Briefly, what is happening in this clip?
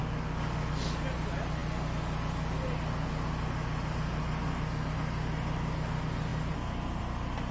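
High-pressure drain jetter's engine-driven pump running steadily with a low hum while the jetting hose is fed into a sewer pipe.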